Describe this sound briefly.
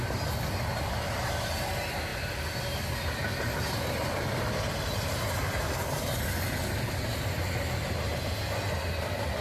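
Double-stack intermodal freight cars rolling past: a loud, steady rumble of steel wheels on rail, with a faint steady tone running through it.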